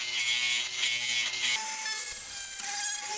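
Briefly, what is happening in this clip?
Workshop power tools on wood: a stationary disc sander grinding the rim of a small round wooden wheel, with a few sharp clicks in between.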